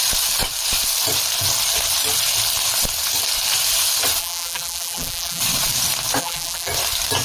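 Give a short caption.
Sliced onions and cashews sizzling in hot oil in a kadai over a low flame, stirred with a metal spoon that clicks and scrapes against the pan every so often.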